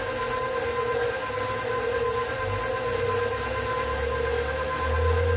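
KitchenAid stand mixer running steadily, its motor giving a constant whine over a low hum as the flat beater turns through thick carrot cake batter in the steel bowl.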